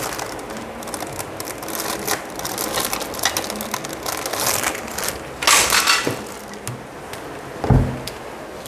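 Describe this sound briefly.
Irregular clicks, scrapes and rustles of things being handled while preparing food.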